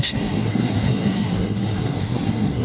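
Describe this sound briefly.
Oil Creek & Titusville Railroad diesel locomotives running light (no cars) passing by, a steady deep rumble with a few sharp clicks.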